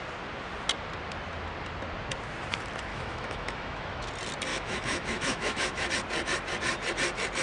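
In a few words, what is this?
hand saw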